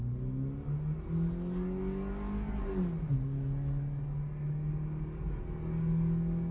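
Nissan Versa's four-cylinder engine, fitted with an aftermarket DC Sports intake, heard from inside the cabin while accelerating. The revs climb, fall away at a shift about two and a half seconds in, then hold fairly steady.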